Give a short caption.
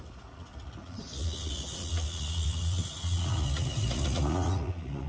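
Engines of two off-road SUVs running under load as one tows the other through deep mud, the revs rising and falling several times.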